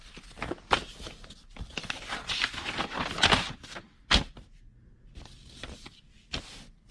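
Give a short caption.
Handling of a cardboard box and plastic packaging.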